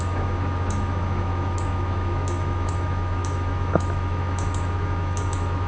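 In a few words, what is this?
computer clicks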